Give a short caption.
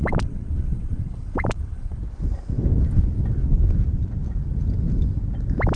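Wind rumbling on the microphone.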